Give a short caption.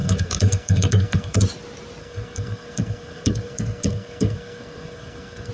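Typing on a computer keyboard.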